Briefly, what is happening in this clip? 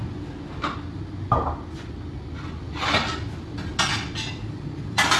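Metal tools and parts clinking, knocking and scraping irregularly, about half a dozen separate strokes, as a tyre-spreading tool and hand tools are handled inside a tractor tyre.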